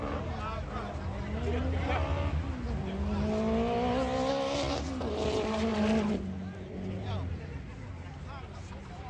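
A car engine revving hard, its pitch climbing over a few seconds, dipping once and then cutting off about six and a half seconds in. The tyres are spinning in a cloud of smoke, and crowd voices are heard around it.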